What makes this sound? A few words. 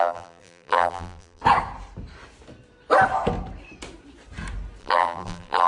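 dog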